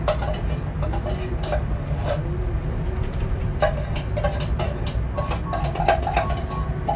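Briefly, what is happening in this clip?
Irregular light clicks and clinks from a cooking pot on the stove, over a steady low hum.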